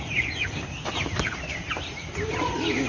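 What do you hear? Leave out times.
Young chicks peeping: a busy, continuous run of short, high, falling cheeps from many birds.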